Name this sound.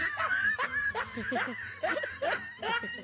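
laughter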